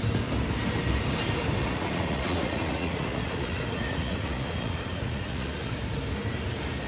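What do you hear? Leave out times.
Double-stack container train of loaded well cars rolling past: a steady rumble and clatter of steel wheels on rail.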